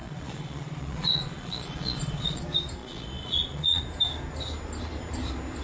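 A cotton bud rubbing and scraping soot off a brass plate, with a run of short, high squeaks between about one and four seconds in.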